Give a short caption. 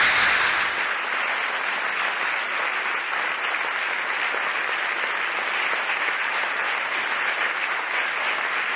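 Audience applauding steadily after a talk ends.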